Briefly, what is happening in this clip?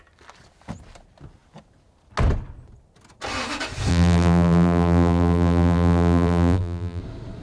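A few light clicks.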